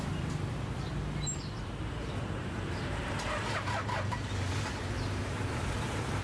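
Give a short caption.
Steady road traffic noise, with vehicle engines humming past.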